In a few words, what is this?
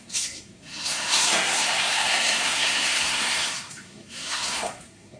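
water tap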